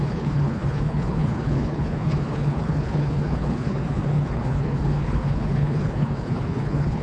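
Steady low hum over a constant rumbling noise from a Seoul Subway Line 2 train at the station, unchanging throughout.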